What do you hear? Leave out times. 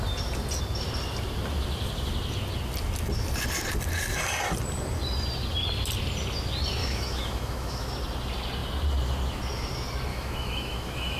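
Outdoor ambience: small birds chirping and singing on and off over a steady low rumble.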